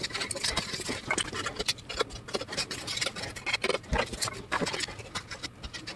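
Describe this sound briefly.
Hands handling rigid foam mold pieces and plastic sheet on a workbench.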